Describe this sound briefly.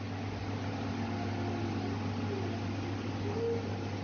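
Steady low machine hum.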